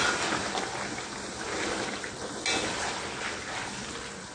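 Spatula stirring pieces of dried fish and meat in palm oil in a nonstick pan, knocking sharply against the pan once at the start and again about two and a half seconds in, over faint sizzling.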